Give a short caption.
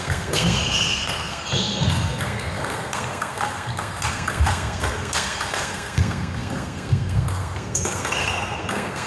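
Table tennis balls clicking sharply and irregularly against bats and table in rallies, with short high squeaks in between.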